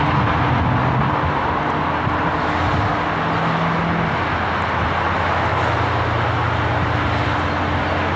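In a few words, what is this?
car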